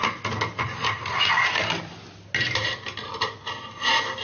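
Clicks, scrapes and rattles of a circuit board and metal tools being handled on a workbench, in two spells with a short pause about halfway.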